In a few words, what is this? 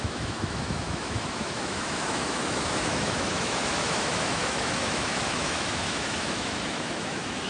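ocean waves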